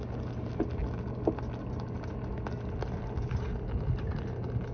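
Beef and spinach simmering faintly in sauce in a pan, a fine steady bubbling, over a low steady hum, with two light clicks about one and one and a half seconds in.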